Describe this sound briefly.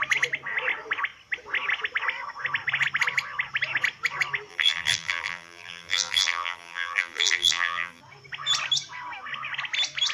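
Quail calling: fast runs of short, clipped notes packed closely together.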